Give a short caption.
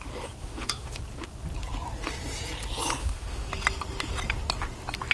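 Eating sounds: chopsticks and spoons clicking against bowls and a griddle, with chewing, over a steady low rumble.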